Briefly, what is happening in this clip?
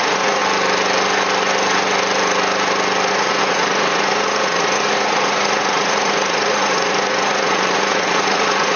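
Small engine in standard trim, without HHO, running steadily at a set speed while driving a generator under a constant electrical load of about 350 watts.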